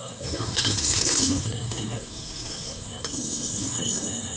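Crickets chirping steadily in the background, a high pulsing trill. About half a second in, a brief rustling hiss, the loudest sound here, as dry powder is scattered by hand over mashed potato in a steel bowl.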